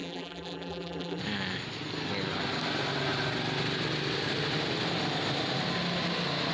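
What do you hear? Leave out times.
A motor vehicle passing on a nearby road.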